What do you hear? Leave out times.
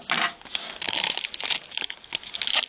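Crinkling and crackling of adhesive tape and a plastic strip handled close to the microphone, with many sharp irregular clicks and scrapes, as metal specks are picked out of a subwoofer's magnet and voice coil gap.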